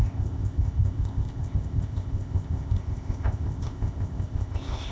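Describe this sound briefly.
A low, steady machine-like hum with a fast, even pulse, from an unseen source. A few faint light clicks from small metal weight cubes being set in place with tweezers.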